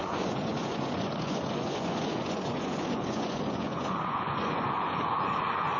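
Jet airliner engines running, growing louder from about four seconds in as a steady rushing tone builds.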